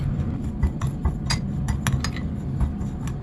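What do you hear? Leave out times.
Metal spoon stirring brown sugar and cinnamon in a glass bowl, scraping through the sugar and ticking against the glass in quick, irregular small clicks.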